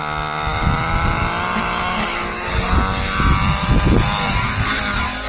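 Align T-Rex 700 Nitro RC helicopter's two-stroke glow engine running at high revs with its rotor turning as the helicopter lifts off and climbs away. From about two and a half seconds in, gusty low rumbles buffet the microphone.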